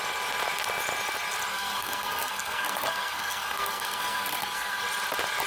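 Steady microphone hiss with a faint high electrical whine, broken by a few sharp keyboard and mouse clicks while code is edited.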